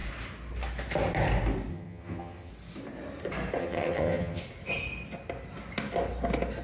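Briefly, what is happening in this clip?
Irregular clicks, taps and light metallic clinks from hands pushing and fixing wires in an MCB distribution board, making its neutral connections.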